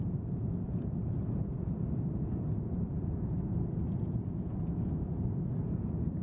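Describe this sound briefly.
Steady low cabin noise of an Airbus A350-900 airliner in flight, with faint scattered clicks from plastic meal-dish lids being handled.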